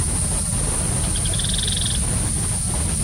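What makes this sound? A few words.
animal call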